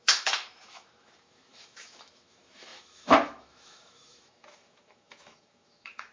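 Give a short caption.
Three sharp clanks.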